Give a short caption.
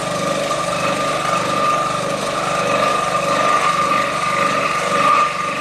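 Scroll saw running with a pin-end blade, cutting through MDF: a steady machine tone with the fast, even stroking of the reciprocating blade, the level wavering a little as the board is fed into the blade.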